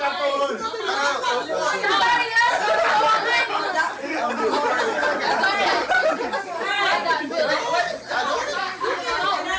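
Loud, excited chatter: several people talking and calling out over one another, so no single voice stands out.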